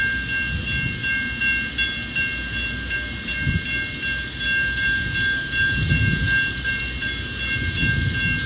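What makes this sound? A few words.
train horn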